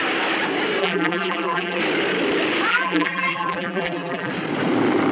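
Motorcycle engines running and revving, mixed with voices and studio-audience laughter; the din swells toward the end.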